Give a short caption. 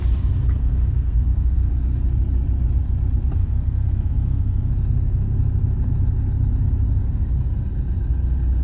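Car driving along a road, heard from inside the cabin: a steady low rumble of engine and tyres.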